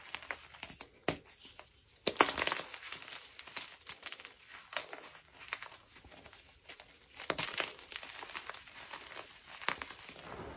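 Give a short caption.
Gym chalk mixed with cornstarch being crushed, in irregular bursts of dry crunching and crackling with a few sharp snaps.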